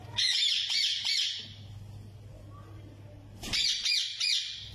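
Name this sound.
parrot chick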